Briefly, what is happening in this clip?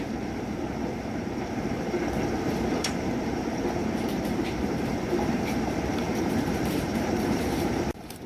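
Thunderstorm.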